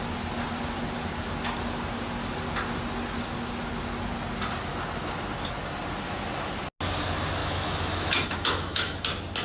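Steady low rumble of shipboard machinery on an open deck. After a cut about two-thirds in, rapid metallic knocks come at about four a second with a ringing note, like a hammer striking steel.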